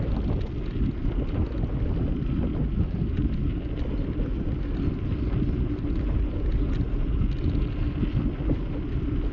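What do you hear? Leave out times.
Steady wind rush on the microphone and rolling noise from a moving bicycle: a constant low rumble with a faint steady hum through it.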